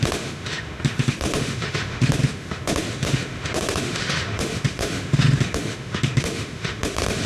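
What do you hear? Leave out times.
Fireworks display firing: a rapid, irregular run of launch bangs and bursts throughout.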